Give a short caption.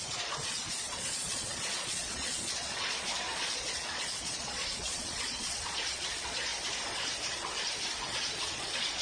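Soft-pack cigarette packing machine running at full production speed: a loud, steady, very fast mechanical clatter with a hiss.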